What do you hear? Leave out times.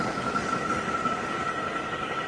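A diesel locomotive hauling a freight train of Fccpps hopper wagons passes.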